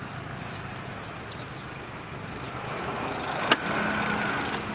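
Honda Beat motor scooter's small single-cylinder engine running at idle. A sharp click comes just before three and a half seconds in, and after it the engine note is a little louder and steadier.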